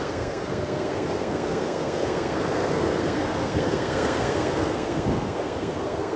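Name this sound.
ocean waves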